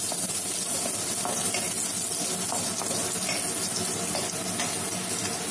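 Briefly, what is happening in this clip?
Chopped small onions and fennel seeds sizzling in hot oil in a wok, with a spatula scraping and clicking against the pan as they are stirred.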